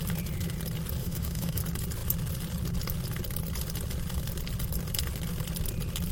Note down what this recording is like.
soundmap cologne/ nrw, hinterhof atmosphäre mittags, wasser läuft in regentonne, project: social ambiences/ listen to the people - in & outdoor nearfield recordings